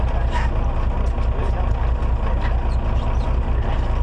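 Fishing boat's engine running steadily, a loud low drone, with a few light clicks on top.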